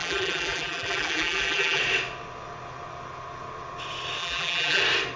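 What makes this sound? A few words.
wood lathe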